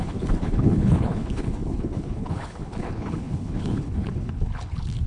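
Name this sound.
wind noise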